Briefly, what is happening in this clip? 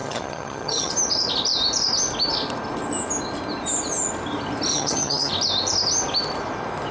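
Small garden songbirds singing.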